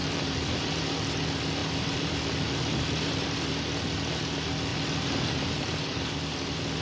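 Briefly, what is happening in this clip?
Motorcycle engine running at a steady cruising speed, with loud wind noise rushing over the microphone.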